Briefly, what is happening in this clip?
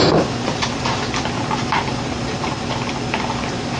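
A utensil knocking and clicking against a small bowl as melted butter and seasoning are stirred.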